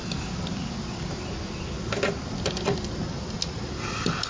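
A few light clicks and taps as a utility knife and a brass air-hose barb fitting are handled, over a steady low background rumble.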